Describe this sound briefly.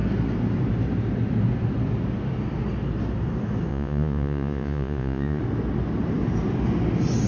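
NJ Transit Bombardier bilevel commuter train pulling out of the station, its coaches rolling past with a steady low rumble.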